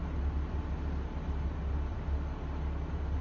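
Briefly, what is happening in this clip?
A CSX freight train's hopper and tank cars roll steadily past a grade crossing. The train is heard from inside a stopped vehicle's cab, over a strong low engine hum.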